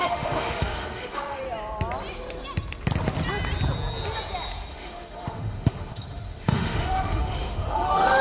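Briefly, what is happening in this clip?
Volleyball rally: repeated sharp smacks of the ball off players' hands and arms, including a serve and a spike.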